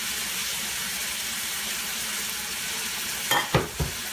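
Onions and red and green peppers in a thin curry sauce sizzling steadily in a frying pan, a little water just added. Near the end, two short dull knocks.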